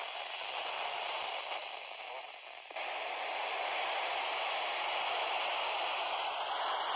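FM receiver hiss and static from a Kenwood dual-band handheld transceiver tuned to the International Space Station's voice downlink, with no clear voice coming through. The hiss steps up in level about two and a half seconds in.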